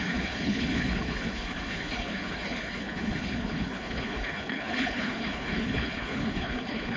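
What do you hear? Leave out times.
Empty steel coal hopper wagons of a freight train rolling past on the rails, a steady rumble of wheels on track.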